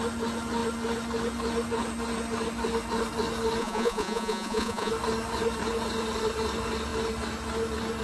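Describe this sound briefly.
Sujata mixer grinder's motor running steadily at full speed, blending a liquid mango, coconut and dry-fruit drink in its jar, with a constant hum.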